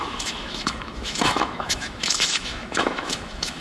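Tennis rally on a hard court: a sharp, loud racket strike on the ball about one and a half seconds in, with quieter thwacks of the ball bouncing and being hit at the far end before and after it.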